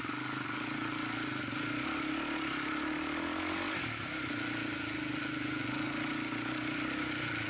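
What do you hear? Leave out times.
Polaris Outlaw 525 IRS quad's single-cylinder four-stroke engine running under load, its pitch rising and falling with the throttle.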